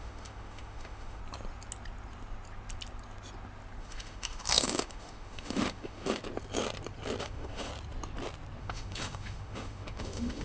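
Close-up crunching of a crunchy snack dipped in cheese sauce being bitten and chewed. A loud crunch comes about four and a half seconds in, then a run of crunchy chews, about two a second, for several seconds.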